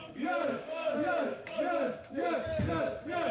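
A crowd of supporters chanting and shouting together, loud short rhythmic calls repeated about three times a second, cheering on the bowlers.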